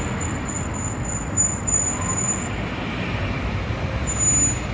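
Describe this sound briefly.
Steady low rumble of distant road traffic.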